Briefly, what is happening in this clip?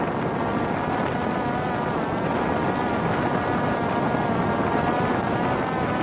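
Buzzing whine of a Parrot Disco fixed-wing drone's electric motor and propeller in flight, over a rush of air.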